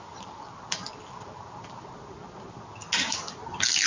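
Papery skin of a red onion being peeled off with fingers and a knife tip: two faint clicks early, then two short dry rustling tears near the end.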